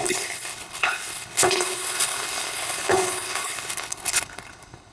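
Shrimp sizzling in a hot stainless-steel pan while metal tongs lift them out, the tongs clinking against the pan four times with a short ring each time. The sizzle fades near the end, and a louder knock comes just before the end.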